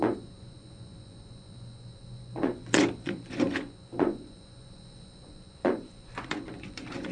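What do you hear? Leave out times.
Irregular knocks, clicks and light clatter of small objects or tools being handled on a hard surface, some coming in quick clusters.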